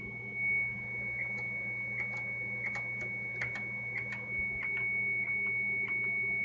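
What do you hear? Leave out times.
Star Prentice 103-232 acoustic coupler modem sounding a steady high tone in self-test, hearing its own tone back in loopback. Faint irregular clicks and a low hum sit under the tone.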